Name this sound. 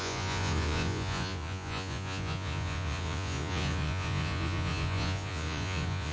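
backhoe engine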